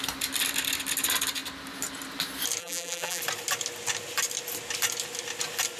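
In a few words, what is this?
tools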